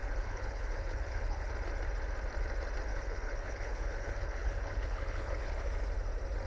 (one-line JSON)
{"date": "2010-07-04 02:10:00", "description": "Hardworking farmers spend white nights making silo. Tractor\nsounds at work 2am at night... Short soundwalk with binaural microphones.", "latitude": "59.26", "longitude": "27.38", "altitude": "75", "timezone": "Europe/Tallinn"}